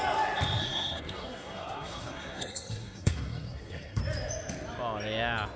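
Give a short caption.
Indoor volleyball rally in a reverberant gym: sharp smacks of the ball being hit, sneakers squeaking briefly on the hardwood floor, and players calling out.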